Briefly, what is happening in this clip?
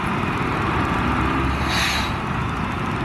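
Motorcycle engine running at low speed in slow, dense traffic, with the steady noise of surrounding motorcycles and cars.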